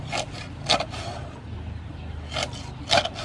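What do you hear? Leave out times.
Meat cleaver chopping a fish crosswise into pieces on a round wooden chopping block.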